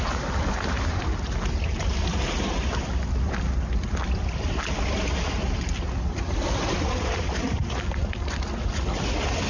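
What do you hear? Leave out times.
Wind buffeting the microphone with a steady low rumble over the open-air hiss of a calm seashore, with scattered light scuffs and clicks of footsteps on the gritty concrete path.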